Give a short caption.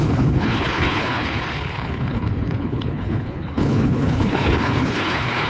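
Aerial firework shells bursting in quick succession during a fireworks display.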